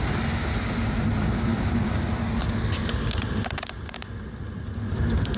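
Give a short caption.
Car cabin noise while driving: a steady low rumble of tyres and engine.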